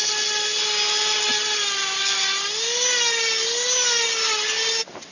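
Random orbital sander running on a softwood pallet board, a steady motor whine whose pitch wavers up and down in the middle, stopping abruptly near the end.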